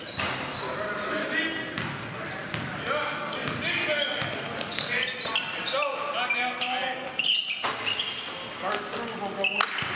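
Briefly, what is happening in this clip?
Live basketball game in a large gym: the ball bouncing on the hardwood amid players' indistinct calls and shouts, all echoing in the hall.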